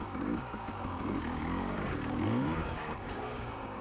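Husqvarna TE300i two-stroke dirt bike engine running and revving up twice as the bike moves off across the grass.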